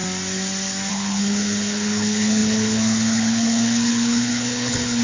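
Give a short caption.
Mountune-built Ford 2.3L EcoBoost turbocharged four-cylinder running on an engine dyno.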